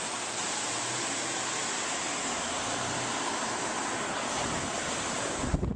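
Steady, loud rushing noise, with a few low thumps near the end.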